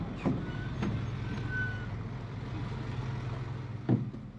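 Isuzu city bus engine idling at a stop, a steady low hum, with a few sharp knocks and clunks as passengers step aboard, and a brief high-pitched tone about one and a half seconds in.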